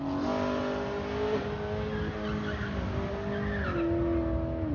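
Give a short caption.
Stock C8 Corvette's 6.2-litre V8 at full throttle down a drag strip, its pitch climbing and stepping down at each quick upshift as the car pulls away.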